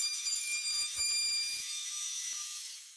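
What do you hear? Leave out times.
DeWalt plunge router running at speed with a steady high whine while cutting a recess in plywood.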